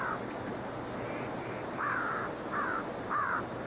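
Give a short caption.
A crow cawing.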